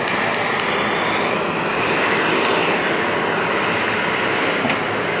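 Hose-fed gas blowtorch burning with a loud, steady hiss as its flame heats old laminate on plywood so it can be scraped off, with a few faint clicks from the scraper.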